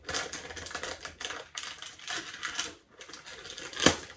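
MRE packaging pouches rustling and crinkling as they are handled, with a sharp tear about four seconds in as a pouch is ripped open.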